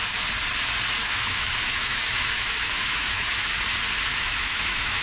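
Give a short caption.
Chicken and vegetables sizzling steadily in hot oil in a stainless steel pan as sliced peppers, shredded cabbage and carrot, and spring onions are tipped in for a stir-fry.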